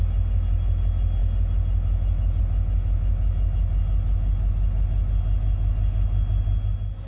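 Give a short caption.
ALCO diesel locomotive engine running loud and close.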